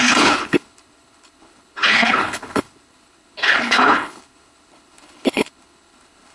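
A remote-controlled bait boat's electric mechanism worked in three short bursts of mechanical noise, each under a second, two of them ending in a sharp click.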